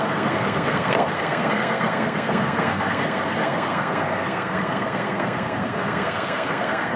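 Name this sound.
outboard motor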